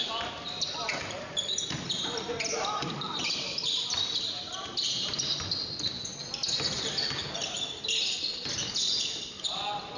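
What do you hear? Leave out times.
Basketball game in a gym: a ball bouncing on the hardwood court amid players' and coaches' indistinct shouts, with the echo of a large hall.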